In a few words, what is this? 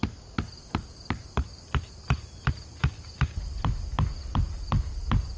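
hatchet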